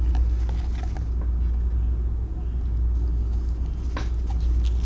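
Steady low hum with faint, scattered soft ticks of trading cards and plastic sleeves being handled by gloved hands, one a little clearer about four seconds in.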